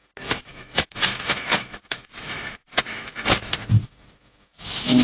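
A string of sharp clicks and ticks at irregular intervals, with a short low hum near the start and again near the end.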